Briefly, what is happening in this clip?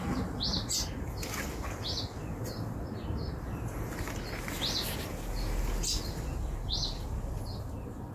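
A bird calling in the background.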